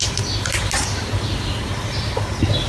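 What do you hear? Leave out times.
Plastic chocolate-bar wrapper crinkling and crackling as it is handled, in scattered clicks.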